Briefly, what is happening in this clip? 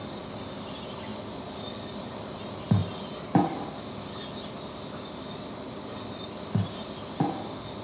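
Insects chirping in a faint, steady high trill.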